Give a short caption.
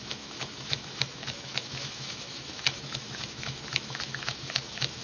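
Silicone spatula stirring thick batter in a stainless steel bowl, with irregular light clicks and scrapes of the spatula against the metal. A steady high-pitched whine sounds underneath.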